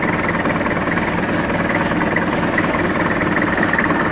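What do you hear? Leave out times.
Car engine idling steadily, with a few faint metallic clinks from snow chains being fitted to a tyre.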